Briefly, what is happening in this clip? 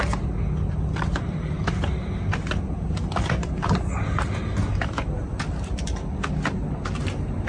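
Footsteps tapping on stone paving and steps, a string of sharp, irregular clicks over a steady low hum.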